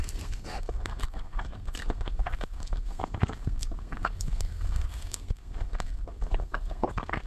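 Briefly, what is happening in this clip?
Biting and chewing of a cream puff with a crisp, crumbly crust: many sharp crunching crackles throughout, over a steady low hum.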